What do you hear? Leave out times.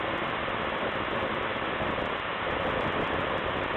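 Snowmobile running at speed along a groomed trail, heard from on board: a loud, steady engine and track noise.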